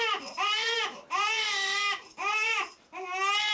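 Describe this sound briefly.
Newborn baby crying.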